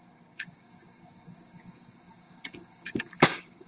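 A hard-shell BCW card case being handled: mostly quiet room hum, then from about two and a half seconds in a run of clicks and clacks, with two louder sharp knocks near the end.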